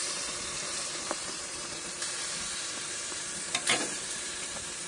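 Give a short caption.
Pork roast sizzling on hot grill grates.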